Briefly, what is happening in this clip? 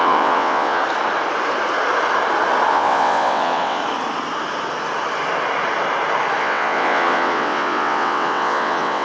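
Jet airliner engines heard from across the airfield.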